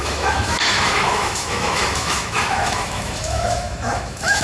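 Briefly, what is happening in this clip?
Dogs panting.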